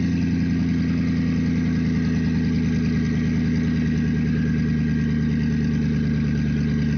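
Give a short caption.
Koenigsegg Regera's twin-turbo V8 idling steadily.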